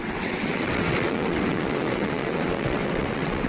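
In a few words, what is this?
ocean surf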